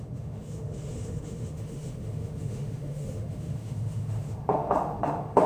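Whiteboard marker writing a word on a whiteboard, a faint rubbing of the tip across the board. Two louder, short sounds come near the end.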